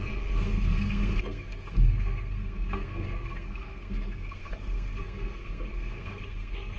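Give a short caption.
Wind buffeting a GoPro microphone on a sailing catamaran, with water rushing past the hulls; the low rumble rises and falls in gusts.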